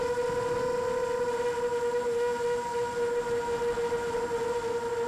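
Brushless motors and propellers of a 250-size FPV quadcopter, heard through its onboard camera, humming at a steady pitch in forward flight, with wind rushing over the microphone.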